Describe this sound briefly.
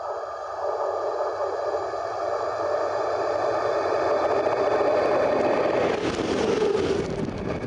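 Škoda 59E (class 182) electric locomotive running light, passing directly over a microphone placed between the rails.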